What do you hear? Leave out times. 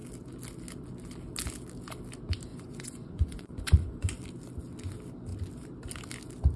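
Silicone spatula mashing and spreading a block of cream cheese in a glass bowl.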